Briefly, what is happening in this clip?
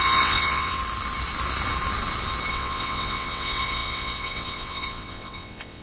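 Crushed walnut-shell bedding granules poured in a stream into a glass bowl.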